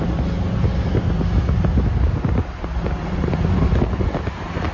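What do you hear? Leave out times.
Wind buffeting the microphone through an open car window at highway speed, with road and traffic noise underneath.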